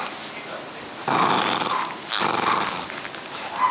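Rat terrier play-growling while worrying a plush goose toy in its mouth, in two rough bouts of under a second each: the first about a second in, the second just after the middle.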